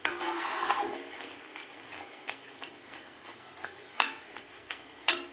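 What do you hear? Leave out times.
Metal spatula stirring and scraping a prawn and mushroom stir-fry around a metal kadai.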